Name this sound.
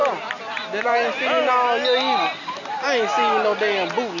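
voices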